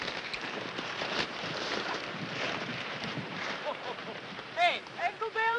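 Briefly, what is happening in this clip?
A large plastic sheet being handled and pulled, rustling and crackling continuously.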